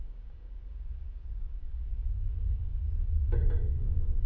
Tauragnai, Lithuania, rusty wire
some piece of rusty wire protruding from the ground. contact microphones
Utenos apskritis, Lietuva, 13 June 2020, ~16:00